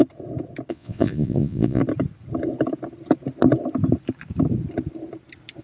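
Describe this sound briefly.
E-mountain bike rattling and knocking on a downhill trail run, an uneven rumble broken by many sharp clicks and knocks.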